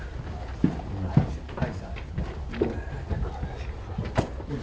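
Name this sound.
clapperboard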